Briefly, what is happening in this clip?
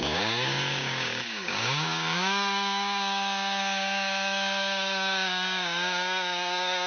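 Two-stroke chainsaw cutting into a large tree trunk.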